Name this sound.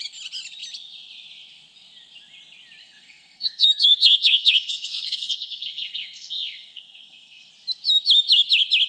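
songbird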